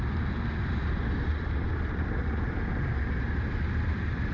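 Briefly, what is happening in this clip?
Hovering rescue helicopter's rotor and engines running steadily and loudly, heard from close beneath it on the hoist cable.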